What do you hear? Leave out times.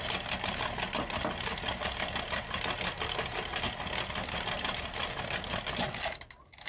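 Hand-cranked metal meat grinder turned by its spoked flywheel, the auger running mostly empty with a fast, steady mechanical rattle. The sound cuts out briefly a few times.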